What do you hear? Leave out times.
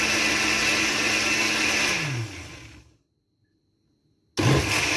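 Stainless-steel countertop blender running steadily as it blends a creamy mushroom liquid.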